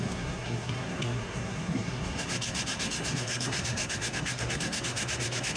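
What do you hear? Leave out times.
Sanding stick rubbed over a plastic scale-model part to take down excess material.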